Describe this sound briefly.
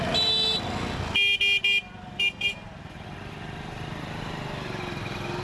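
Busy outdoor crowd-and-traffic noise, with voices among the passing vehicles.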